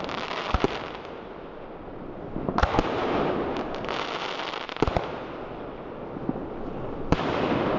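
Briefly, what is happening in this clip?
Large professional fireworks display: many sharp bangs from bursting effects over a continuous crackling hiss.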